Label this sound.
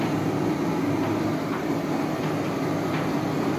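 gas torch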